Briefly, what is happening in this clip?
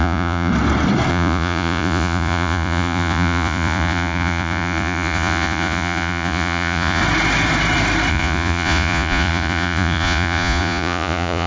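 MTZ-50 tractor's four-cylinder diesel engine running steadily under load while driving a PTO-driven drum mower.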